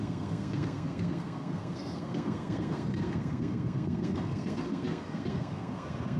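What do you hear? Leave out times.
Electric tram rolling past close by: a steady rumble of steel wheels on rail, with irregular sharp clicks as the wheels cross rail joints.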